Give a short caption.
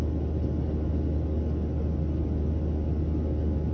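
Boeing 737-800's CFM56-7B turbofan engines running at climb power, heard inside the cabin from a window seat over the wing as a steady deep rumble with a few even hum tones.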